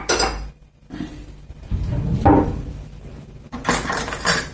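Kitchen crockery and cutlery being handled: a clatter just after the start, a sharp knock with a short ring about halfway, and a longer rattle near the end.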